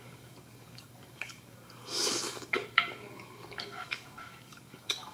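Slurping and wet chewing of jjajangmyeon (black bean sauce noodles), with one long slurp about two seconds in followed by a few sharp clicks and smacks.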